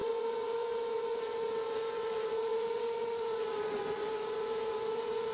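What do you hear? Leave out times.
ZMR250 racing quadcopter's brushless motors and propellers whining steadily in flight, heard close from the camera mounted on the frame, with a rushing hiss of air. The pitch holds nearly level, wavering slightly as the throttle shifts.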